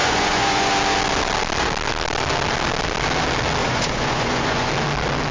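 Acura NSX V6 engine running on a race track, heard from inside the cabin over heavy wind and road noise. The engine note holds steady at first, turns rougher around the middle, then settles at a lower pitch in the second half.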